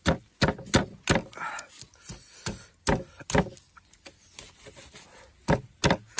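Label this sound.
knocks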